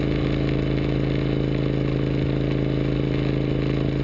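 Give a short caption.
Suzuki SV1000S's 996 cc V-twin engine running steadily at cruising speed.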